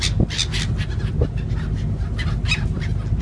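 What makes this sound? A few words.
gull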